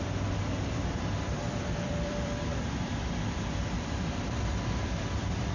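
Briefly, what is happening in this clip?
Steady machine noise with a low hum from a Hwacheon G1 graphite machining center and its robot workpiece automation running.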